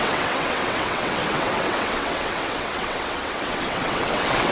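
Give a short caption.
Ocean waves on a shore.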